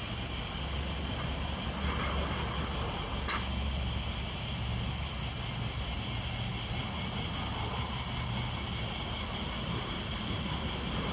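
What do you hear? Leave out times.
A steady, high-pitched chorus of cicadas shrilling in summer heat.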